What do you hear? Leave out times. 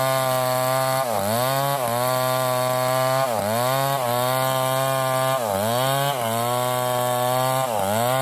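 Two-stroke chainsaw ripping a mango log lengthwise, held at high revs.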